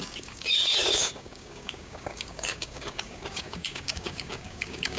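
Close-up eating sounds of a person eating rice and dal by hand: chewing with many small wet clicks and smacks, and a brief louder squelching rustle about half a second in.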